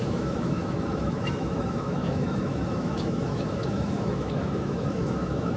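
Steady low roar of commercial kitchen equipment, with a few faint clicks now and then.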